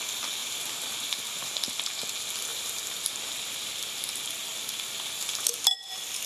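Thin-sliced beef brisket sizzling on a hot stone tabletop grill: a steady crackling hiss with many small pops. A sharp click about five and a half seconds in, followed by a brief drop in the sizzle.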